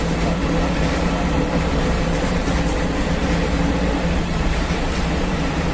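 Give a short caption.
Ikarbus IK-103 city bus heard from inside the passenger cabin while driving: a steady low engine drone over a wash of running noise. The engine note shifts a few times as the bus changes speed.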